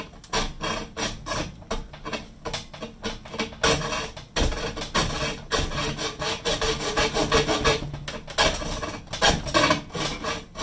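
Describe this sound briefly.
Mini hacksaw cutting through a thin metal rod by hand.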